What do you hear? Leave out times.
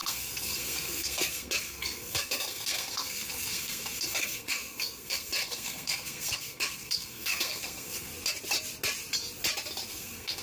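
Metal ladle clanking and scraping against a large wok as noodles are tossed and stir-fried.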